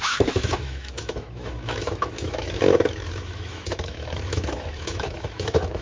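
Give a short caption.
Two Beyblade Burst spinning tops, King Helios and Super Hyperion, whirring in a plastic stadium with a steady low hum and clacking against each other in sharp clicks.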